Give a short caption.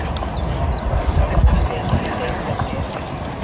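Outdoor café terrace ambience: indistinct chatter of people at the tables.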